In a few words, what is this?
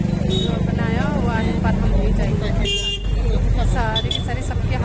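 street crowd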